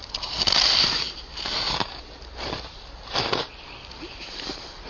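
A bite of powdery deep-freezer frost crunching loudly about half a second in, followed by several shorter crunches as it is chewed.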